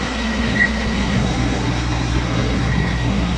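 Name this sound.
hum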